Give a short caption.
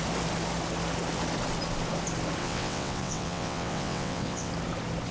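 Boat motor running with a steady low drone under a soft rushing haze of water and breeze.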